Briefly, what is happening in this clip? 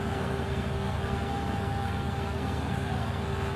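Street ambience: a steady low rumble of traffic, with a faint hum held throughout.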